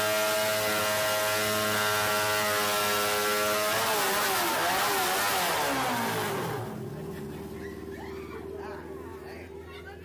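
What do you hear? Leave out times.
Sport motorcycle engine held at high revs during a stationary rear-tyre burnout, running steadily with small dips in pitch.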